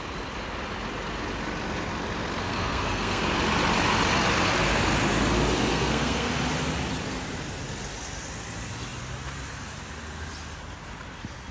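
Scania P360 rear-loader garbage truck driving past close by, its diesel engine and tyres growing louder to a peak about halfway through, then fading as it moves away.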